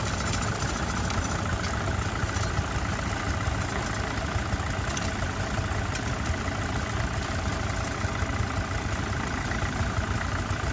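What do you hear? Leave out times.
Vintage Massey Ferguson tractor's engine running steadily under load as it pulls a mounted plough through the soil.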